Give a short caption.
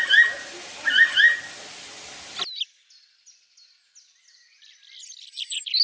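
A run of animal sounds.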